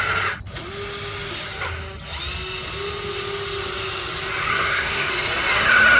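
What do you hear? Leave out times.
Electric motors and gearboxes of a radio-controlled Huina construction model whining as it works. The whine starts and stops again and again with short pauses, its pitch rising and falling as the motors speed up and slow down.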